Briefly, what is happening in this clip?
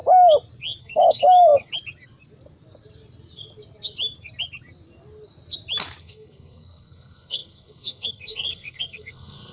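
Spotted dove cooing in a long, evenly spaced series of short coos.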